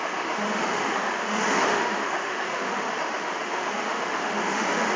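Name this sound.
car engine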